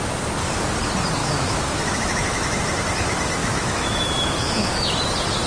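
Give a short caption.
Steady outdoor hiss of mountain ambience.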